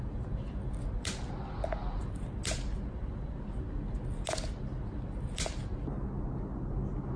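Scissors snipping through hard dog treats to cut them into small pieces: four sharp snips a second or more apart, with a fainter click between the first two.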